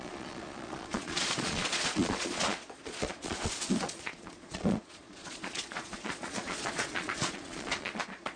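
Clear plastic wrapping crinkling and a cardboard box scraping and bumping while the wrapped scooter is pulled out, with a few dull thumps in the middle. A faint steady hum sits underneath at the start.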